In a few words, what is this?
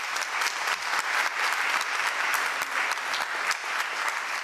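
applause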